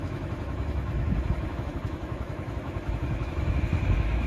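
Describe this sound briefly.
A vehicle engine running.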